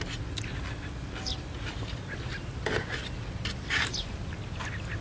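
A metal spoon clicking and scraping in a metal tray of noodles and vegetables, with chewing. The strongest clicks come about two and a half and three and a half seconds in, over a steady low rumble of wind on the microphone.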